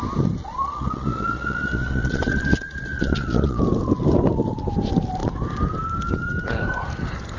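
An emergency-vehicle siren wailing in slow sweeps: it rises and holds high, slides down over a few seconds, then climbs again near the end. Wind buffets the microphone underneath.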